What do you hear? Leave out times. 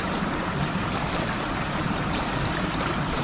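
Steady rushing of water pouring from a pipe outlet into a river.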